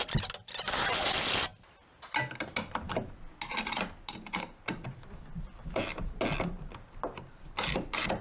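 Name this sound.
power drill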